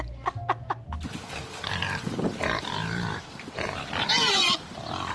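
Domestic pigs grunting in a muddy pen, with a few sharp clicks at first and one loud, wavering squeal about four seconds in.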